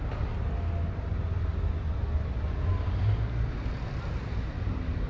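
Steady low rumble of street traffic and road noise heard from a moving bicycle.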